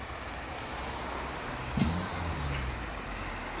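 Road traffic on a town street: a steady low rumble of vehicles, with a motor vehicle's engine passing close and loudest about two seconds in.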